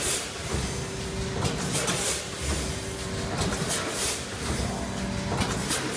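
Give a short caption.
Rotary premade-pouch packaging machine running.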